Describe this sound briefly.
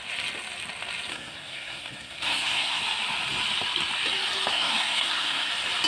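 Sliced onions sizzling in hot oil in a metal wok over a wood fire, stirred with a slotted spatula.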